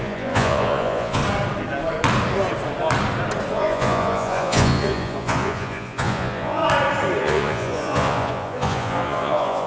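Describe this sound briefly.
Indoor basketball game echoing in a large sports hall: the ball bounces repeatedly on the court floor, sneakers give short high squeaks now and then, and players call out to each other.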